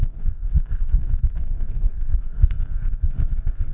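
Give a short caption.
Downhill mountain bike ridden fast over a rough dirt trail, heard from a camera on the bike or rider: heavy wind rumble on the microphone with constant rattling and knocking of the bike over the ground.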